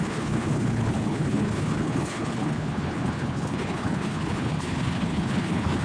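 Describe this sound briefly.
Engine of a tracked rice-hauling carrier (máy cộ) running steadily as the machine drives along.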